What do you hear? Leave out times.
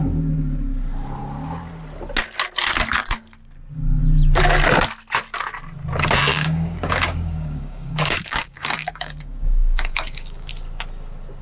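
Car tyre rolling over and crushing things.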